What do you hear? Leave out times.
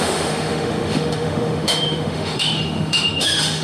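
Freight train hauled by the DEL4425 diesel locomotive, with a steady engine hum under repeated sharp metallic clanks, several of them ringing briefly.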